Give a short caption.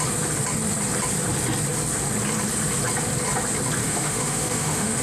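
Béchamel sauce being stirred in an aluminium pan over a gas flame as it thickens with melting mozzarella: a steady, fairly quiet hiss with faint light clicks and scrapes of the utensil against the pan.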